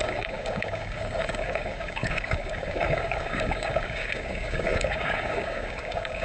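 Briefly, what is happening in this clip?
Underwater sound from a camera in the water: a muffled wash of moving water scattered with sharp clicks and knocks.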